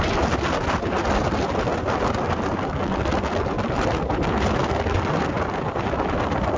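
Car driving through heavy rain on a wet road: a loud, steady rush of wind, tyre spray and rain, with many small rapid pattering hits.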